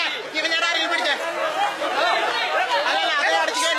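Several people talking at once in Hindi, overlapping chatter with no other sound standing out.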